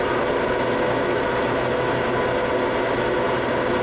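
Steady, even hiss with a faint hum underneath: background room tone with no distinct event.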